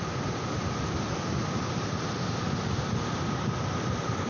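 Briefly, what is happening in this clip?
Cold lahar, a volcanic mudflow of water, ash and debris, rushing down a river channel in a steady, dense roar.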